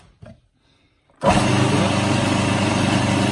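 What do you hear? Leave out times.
A few clicks and knocks.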